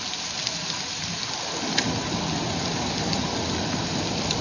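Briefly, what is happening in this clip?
Eggs and diced vegetables sizzling in a skillet on a Coleman propane camp stove, with a few light clicks.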